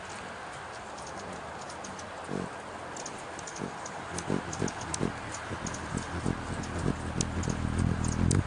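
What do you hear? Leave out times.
Steady rain with drops tapping irregularly on a clear plastic rain shield over a hummingbird feeder, a patter of sharp ticks.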